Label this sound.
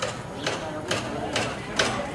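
footsteps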